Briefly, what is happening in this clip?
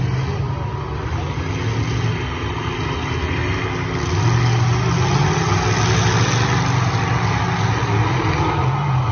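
Demolition-derby pickup truck engines running and revving, the engine note rising and falling several times.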